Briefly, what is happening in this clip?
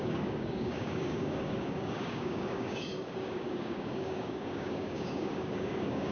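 Intermodal freight train's cars rolling past close by: a steady, loud rattle of steel wheels on rail, with a continuous hum and scattered clicks of wheels over the track.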